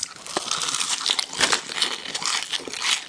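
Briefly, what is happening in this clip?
Close-miked crunching and chewing of crisp food, including potato chips.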